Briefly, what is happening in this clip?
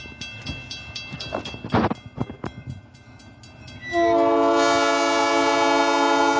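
Diesel locomotive's multi-chime air horn sounding long, long, short, long, the standard grade-crossing signal, as the train approaches.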